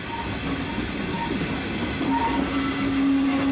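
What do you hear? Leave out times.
Small steam locomotive running along the track, heard from its open cab: working and rail noise with a low steady tone through much of it.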